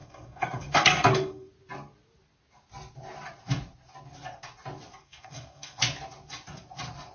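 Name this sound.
screwdriver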